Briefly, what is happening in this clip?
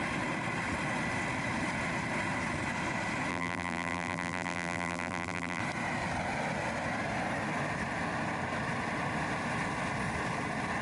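Homemade pipe burner for a metal-melting furnace, firing in the open with a loud, steady rushing noise of gas and flame.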